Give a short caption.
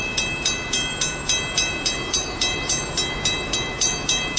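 Safetran mechanical railway warning bell ringing continuously, its hammer striking the gong in a fast, even rhythm. The bell rings when a standard gauge train is passing on nearby tracks, to warn track workers. A low rumble comes and goes underneath.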